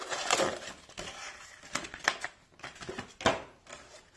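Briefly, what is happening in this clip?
Paper and cardboard packaging being handled: a cardboard box and a folded paper instruction booklet crinkling and rustling in irregular bursts.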